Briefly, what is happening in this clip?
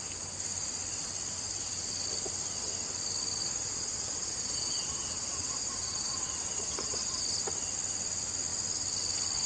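Insects calling.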